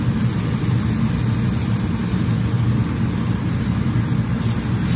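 Rump steak frying in butter in a nonstick pan, sizzling steadily over a constant low hum, the sizzle briefly louder near the end.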